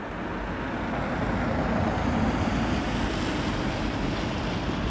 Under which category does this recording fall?
Soundscapes > Urban